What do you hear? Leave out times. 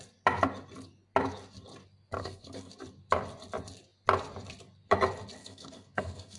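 Stone pestle grinding spices in a stone mortar (Indonesian ulekan and cobek), stone on stone.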